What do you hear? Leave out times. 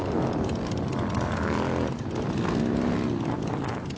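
A group of big touring motorcycles pulling away one after another, their engines roaring and revving as they pass.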